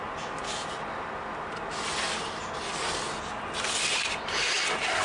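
Hands and a plastic drafting triangle sliding and rubbing over a sheet of graph paper on a tabletop, faint at first, with louder brushing swishes from about four seconds in.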